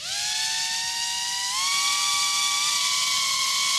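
Skeye Nano micro quadcopter's four tiny motors and propellers spinning up: a high-pitched whine of several close tones that rises quickly as they start, then steps up in pitch twice as the throttle is raised.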